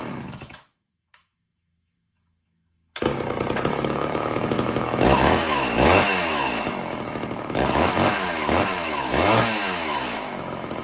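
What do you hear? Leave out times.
Homelite Super XL Automatic two-stroke chainsaw running and being revved up and down again and again with the throttle.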